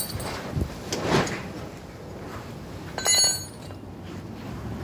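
Metal hand tools clinking, with one sharp, ringing clink of metal on metal a little over three seconds in, after some lighter clicks and rustling.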